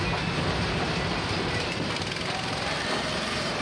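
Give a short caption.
Go-karts running laps of a covered fairground kart track, a steady loud din.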